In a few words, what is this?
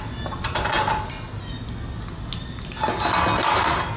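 metal bowl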